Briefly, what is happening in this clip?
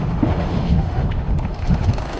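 Wind buffeting the microphone with a steady low rumble, over water lapping against a rocky shoreline.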